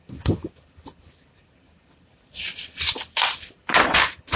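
Paper pages of a picture book rustling and flapping as the book is opened and its pages are turned: a short rustle about half a second in, then a run of louder rustles and flips in the second half.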